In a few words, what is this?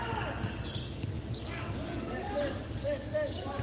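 basketball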